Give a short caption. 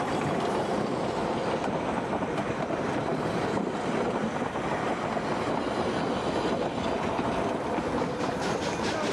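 Narrow-gauge freight cars rolling past, a steady rumble of wheels on rail.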